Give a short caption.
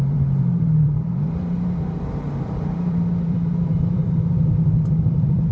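A 2008 C6 Corvette's 6.2-litre LS3 V8 running through an SLP aftermarket exhaust, heard from inside the cabin while driving, a steady low drone.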